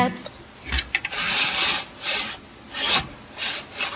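A sliding window's mesh insect screen being pushed open along its track, in a series of short scraping rubs.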